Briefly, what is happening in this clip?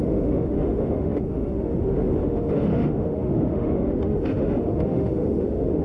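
Wind buffeting the microphone as a mountain bike rides fast down a dirt trail, with the ticks, knocks and rattle of the bike over bumps and roots.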